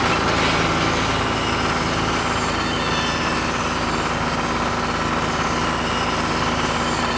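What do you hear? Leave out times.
A tractor engine running steadily.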